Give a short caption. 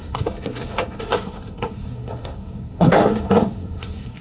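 Trading-card packs, loose cards and a cardboard card box being handled on a desk.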